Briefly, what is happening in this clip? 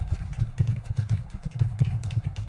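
Fast typing on a computer keyboard.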